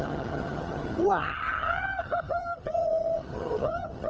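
Waves breaking on a rocky breakwater, then about a second in a high-pitched voice takes over with long, drawn-out notes and short rising-and-falling ones, the surf dropping away abruptly beneath it.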